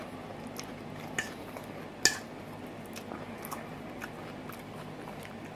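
A person chewing a mouthful of salad, with scattered short clicks of a metal fork against a stainless steel bowl as he picks up the next forkful; the sharpest click comes about two seconds in.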